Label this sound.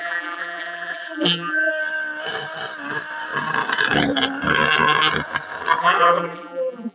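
human voice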